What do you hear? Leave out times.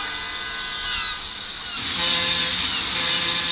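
Outdoor city ambience: a steady hiss and low hum.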